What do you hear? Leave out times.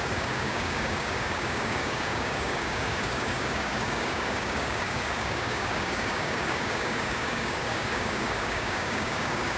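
Steady rain falling on banana leaves and dense foliage, an even hiss of drops.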